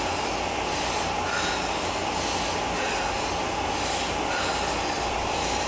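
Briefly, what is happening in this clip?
Heavy breathing during exercise.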